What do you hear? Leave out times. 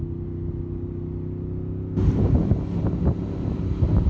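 Motorcycle engine running steadily while riding, with wind rushing over the microphone.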